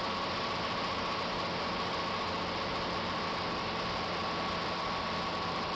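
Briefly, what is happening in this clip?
Light aircraft's engine and propeller running steadily on final approach to landing, heard from inside the cockpit, with a steady high hum over a low drone.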